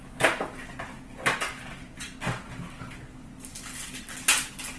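Hockey card packs being handled: a few sharp clacks about a second apart, then the crinkle and rip of a pack wrapper being torn open about four seconds in.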